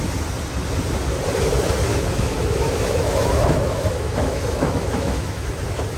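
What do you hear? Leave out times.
Hurricane Roslyn's winds and driven rain, buffeting the microphone.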